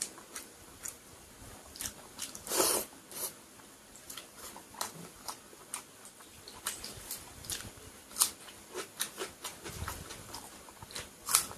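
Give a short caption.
Close-up chewing and crunching of fried lentil fritters with watery fermented rice eaten by hand.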